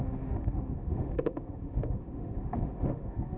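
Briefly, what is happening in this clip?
Bicycle ride noise on a rear-facing bike-mounted camera: a steady low rumble of tyres on a concrete path and passing air, with several brief sharp knocks.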